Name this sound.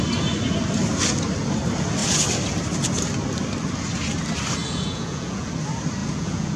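macaque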